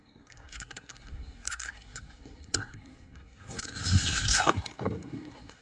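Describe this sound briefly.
Light clicks and scrapes of a die-cast toy tow truck being handled.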